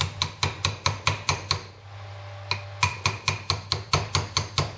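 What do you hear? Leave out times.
A hammer tapping a new universal joint's bearing caps into the yoke of a Land Rover Series front half shaft.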